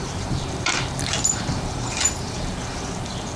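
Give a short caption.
Metal tags on an English coonhound's collar clinking a handful of times, a few sharp clicks with a brief high ring, as the dog moves and sniffs about.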